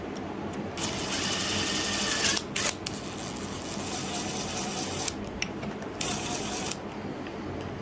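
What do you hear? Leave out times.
Cordless drill-driver with a hex bit running the cap screws into a nail gun's top cap.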